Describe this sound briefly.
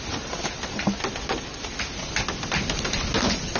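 Wooden beehive frames and boxes being handled.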